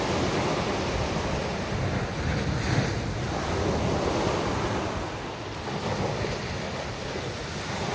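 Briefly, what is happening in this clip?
Sea waves breaking and washing up a beach.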